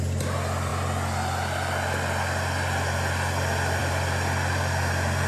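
Handheld gas torch on a yellow cylinder, lit with a faint click about half a second in, then burning with a steady hiss as it heats the bent steel neck of a truck intercooler for straightening. A steady low hum runs underneath.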